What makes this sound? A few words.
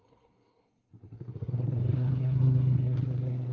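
motorcycle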